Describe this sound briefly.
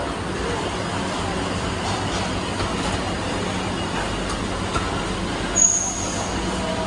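Steady ambient din of a hawker centre: the whir and hum of electric fans and kitchen equipment, with a few faint clinks.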